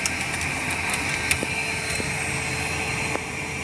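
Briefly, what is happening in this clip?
Citation V's Pratt & Whitney Canada JT15D turbofan engines running, heard inside the cockpit: a steady turbine whine over a rushing roar.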